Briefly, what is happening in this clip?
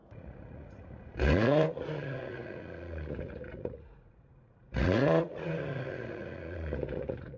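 BMW M240i's turbocharged 3.0-litre inline-six (B58) through a downpipe, resonator delete and stock rear muffler, blipped hard several times. Each rev climbs sharply and drops back with crackling burbles on the overrun.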